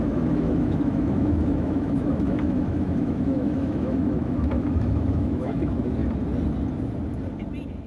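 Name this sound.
minibus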